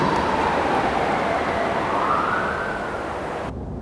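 Siren wailing over a steady rumble of traffic, one slow falling-then-rising sweep in pitch. Near the end the high hiss drops away suddenly, leaving the low traffic rumble.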